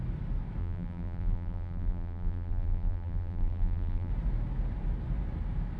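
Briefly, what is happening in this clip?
Wind rushing in through the open windows of a Jeep Wrangler driving at road speed, heard from inside the cabin, over a steady low drone of tyres and engine.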